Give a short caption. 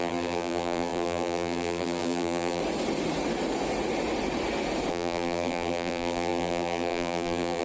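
Express train's locomotive horn sounds in two long blasts as it approaches.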